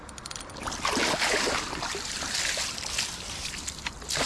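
Shallow river water splashing and sloshing, louder from about a second in, as an angler wades in with a hooked brown trout on the line.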